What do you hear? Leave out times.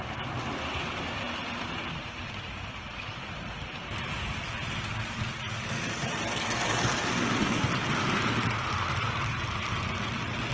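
Bachmann 2-8-2 Mikado model train and its passenger cars running along the track: a steady whirr of motor and rolling wheels.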